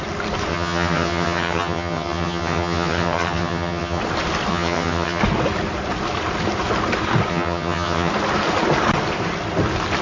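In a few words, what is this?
trolling motor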